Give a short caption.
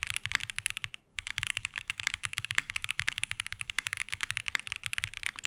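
Fast, continuous typing on a Haven65 mechanical keyboard with lubed Moyu x XCJZ Snow Grape linear switches, an aluminium plate, no foam and GMK keycaps, with a few brief pauses.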